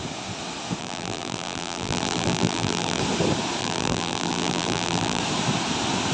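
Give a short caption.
Waterfall.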